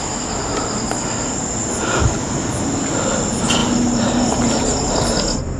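Crickets trilling steadily at a high pitch, with faint scuffs and a soft knock about two seconds in; the trill stops shortly before the end.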